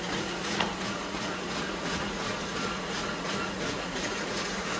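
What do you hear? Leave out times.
Buckle-plate paper folding machine running steadily: a dense, fast mechanical clatter over a steady hum.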